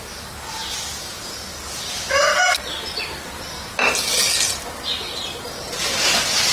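Liquid poured from a small glass jar into a glass jar of stones, beginning with a splash about four seconds in. Before it come a short pitched squawk and a sharp clink about two and a half seconds in. The sound cuts off abruptly near the end.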